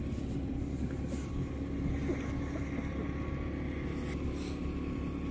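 Engine drone and wind rush of a two-wheeler heard from the pillion seat while riding at a steady speed: a constant low rumble with an unchanging engine hum.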